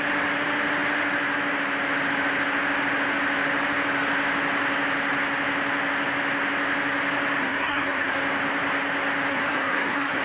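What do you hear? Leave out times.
Electric motors and propellers of a HEEWING T2 Cruza VTOL model plane in forward flight, heard from its onboard camera: a steady hum with its overtone over loud rushing airflow noise, the hum's pitch sagging slightly across the stretch.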